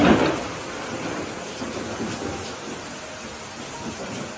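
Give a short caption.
Heavy rain falling steadily, with thunder.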